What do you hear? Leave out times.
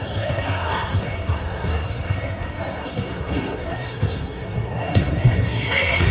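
Volleyball play in a gymnasium.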